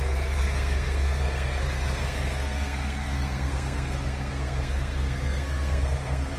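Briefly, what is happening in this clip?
A steady low mechanical hum with an even rumble underneath, holding at one level throughout.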